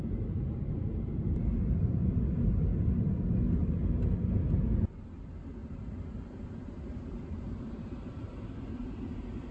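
Road noise inside a moving car: a loud, even low rumble at highway speed that drops abruptly about four and a half seconds in to a quieter rumble of slow driving on a residential street.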